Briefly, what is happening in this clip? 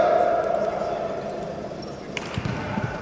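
Indoor volleyball hall ambience.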